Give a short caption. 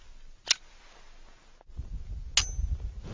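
Glock 19 Gen 4 pistol being dry-fired: sharp metallic clicks of the trigger breaking on an empty chamber and of the slide being worked to reset it, seven in all, some in close pairs.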